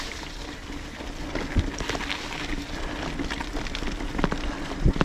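Trek Supercaliber mountain bike rolling over a wet, muddy forest track: a steady crackle of tyres on wet dirt and grit, with sharper knocks as the bike hits bumps, loudest about five seconds in.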